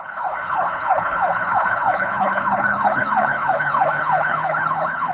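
A siren in a fast, repeating falling sweep, about three sweeps a second, over a steady high tone; it fades in at the start.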